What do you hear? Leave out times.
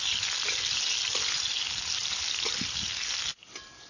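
Tomato pieces, green chillies and black cumin seeds sizzling in hot mustard oil in a karahi, with a few sharp clicks and scrapes of a metal spatula stirring them.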